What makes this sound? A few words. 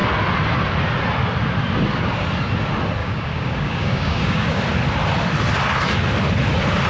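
jet airliner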